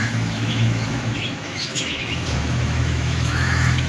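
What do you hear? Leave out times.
Birds calling over and over in short, harsh, crow-like calls.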